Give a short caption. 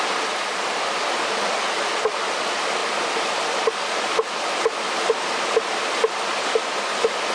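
Steady rush of running water from a stream.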